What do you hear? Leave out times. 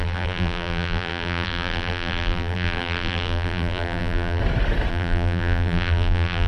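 Tyres rolling over a thin layer of snow on a paved path: a steady crunching hiss with many small crackles and rattles, and wind rumbling on the microphone.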